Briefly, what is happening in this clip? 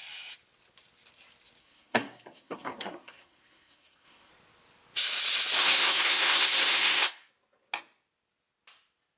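Aerosol flux remover spraying onto a freshly soldered wire splice to clean off the flux, in two bursts.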